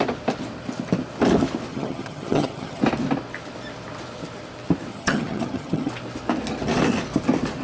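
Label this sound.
wire handling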